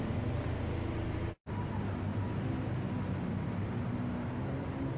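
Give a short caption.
Traffic on a flooded street: vehicle engines running under a steady wash of noise.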